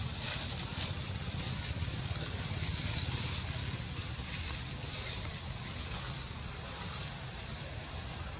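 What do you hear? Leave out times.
Outdoor forest ambience: a steady high-pitched insect chorus over a low rumbling noise.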